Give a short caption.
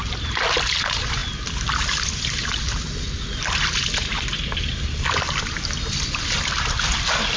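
Water splashing and sloshing in irregular bursts over a steady low rumble.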